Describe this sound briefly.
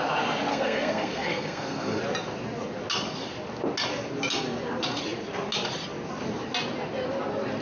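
A metal wok spatula stirring and scraping food in a metal wok over a steady cooking noise.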